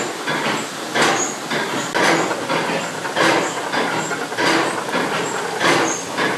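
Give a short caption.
Gold-ore stamper battery running, its cam-lifted iron stamps dropping in a steady, even rhythm of heavy impacts, with water washing through the mortar box between the strikes.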